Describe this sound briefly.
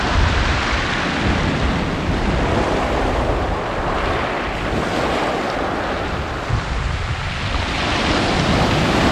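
Sea waves breaking and washing up a shingle (pebble) beach and draining back through the stones.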